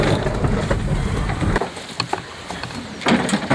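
Vehicle driving slowly over a rough, overgrown trail, heard from inside the cab: a steady low rumble with scattered knocks and rattles. The rumble cuts off suddenly about halfway through, leaving quieter outdoor sounds with scattered clicks and one short louder noise near the end.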